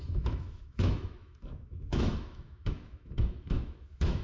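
White plastic shower access panel knocked and pressed by hand against its frame: a series of sharp knocks and clicks of uneven strength, the loudest about a second in, about two seconds in and near the end.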